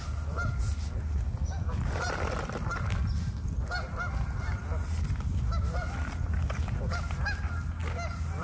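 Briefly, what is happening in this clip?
A flock of Canada geese honking, many short calls overlapping and repeating throughout, over a steady low rumble.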